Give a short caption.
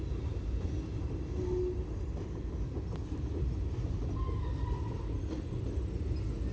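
Loaded Norfolk Southern coal hopper cars rolling past: a steady rumble of steel wheels on rail.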